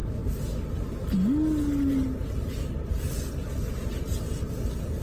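Steady low rumble inside a car cabin, with faint rustling. A short voice-like tone rises and holds for about a second, starting about one and a half seconds in.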